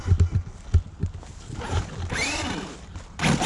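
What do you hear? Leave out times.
Battery-powered radio-controlled car's electric motor whining, rising and falling in pitch as it is driven, among several short knocks and thumps.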